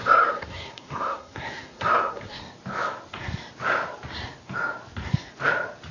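A woman breathing rhythmically during a cardio workout: a short, faint exhalation about once a second, in time with her movements, close on a clip-on microphone.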